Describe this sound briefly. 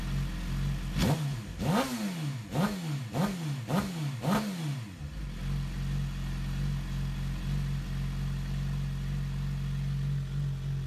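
2006 Suzuki GSX-R 750's inline-four engine, breathing through an Akrapovič slip-on exhaust, starting up and settling from a fast idle to idle.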